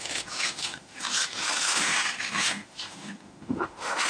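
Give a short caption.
Corn on the cob being bitten and chewed.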